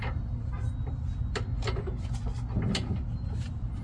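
A few sparse metallic clicks and taps as a brake caliper bracket bolt is worked back into its threads, which feel tight, over a steady low hum.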